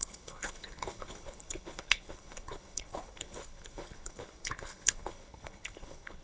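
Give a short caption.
Close-miked eating: a metal spoon clinking and scraping on a ceramic bowl, with chewing in between.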